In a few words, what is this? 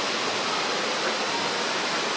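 waterfall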